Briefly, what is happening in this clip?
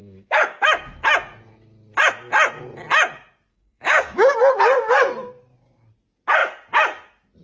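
Corgi barking in quick clusters of two to four sharp barks.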